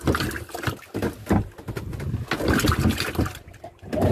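Irregular knocks and clatter of handling on a small wooden fishing boat. Near the end, the boat's engine starts and runs with a steady low hum.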